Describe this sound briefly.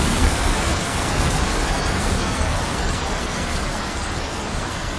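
Heavy rain pouring and splashing steadily.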